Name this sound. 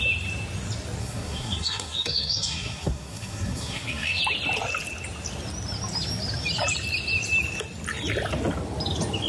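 birds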